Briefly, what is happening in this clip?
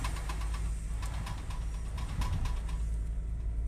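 Damaged constant-velocity (CV) joint on a drive shaft making a rapid scraping, clicking noise as the car turns, heard inside the cabin over the steady rumble of the engine and road.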